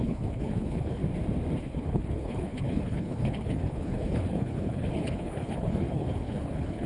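Wind rushing over the microphone of a camera riding on a moving bicycle, a steady low rumble, with a few faint ticks in the middle.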